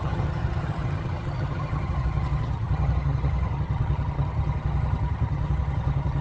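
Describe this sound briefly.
Motorcycle engine running with a low, even pulsing as the bike slows at an intersection and idles at the stop line.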